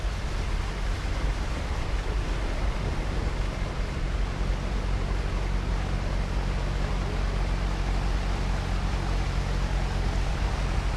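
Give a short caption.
A 4x4's engine running steadily under load as it drives through deep flood water, with a constant rush and splash of the bow wave thrown up around the vehicle.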